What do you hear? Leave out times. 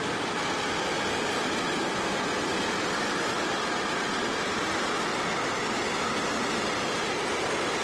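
Freight train's container and tank wagons rolling past close by.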